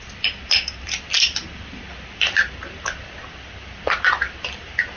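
Small magnetic fidget balls clicking together as they are handled: about a dozen faint, sharp clicks at irregular intervals.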